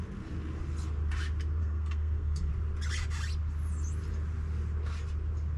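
Short scraping and rustling sounds of a black pond liner being rubbed and handled, over a steady low hum.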